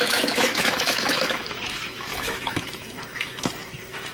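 Milk pouring from a carton into a blender jar, splashing loudly at first and thinning to a quieter trickle about one and a half seconds in, with a few light knocks.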